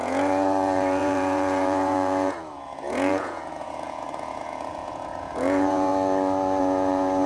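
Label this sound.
earth auger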